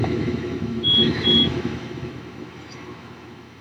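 Two short, identical high beeps about half a second apart from the xTool M1 laser engraver's buzzer, marking the end of a framing pass, over a faint low hum that fades away.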